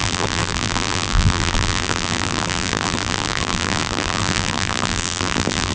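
Steady rain, many separate drops pattering close by on the umbrella canopy overhead and on the lake surface. One soft low thump comes a little under one and a half seconds in.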